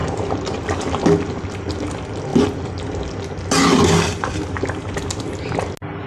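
A metal spatula stirring and scraping through wet, half-cooked rice and chicken in a metal pot, with a few light knocks against the pot and a longer, louder scrape about three and a half seconds in.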